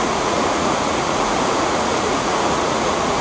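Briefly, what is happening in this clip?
Steady rush of water from a waterfall pouring into a pool and a fast mountain stream.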